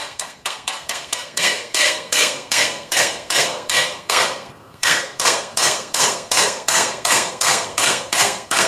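Hammer tapping a half-inch steel rod through a Honda Grom's footpeg bracket and swingarm pivot, driving the through-bolt out while the rod holds the parts together. Steady, evenly spaced metal taps, about three a second, with a short pause about halfway through.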